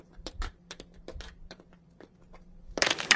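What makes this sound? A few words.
tap shoes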